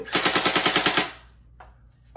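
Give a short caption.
GameFace Battlemaster electric AK-47 airsoft rifle firing full auto in stop-start bursts.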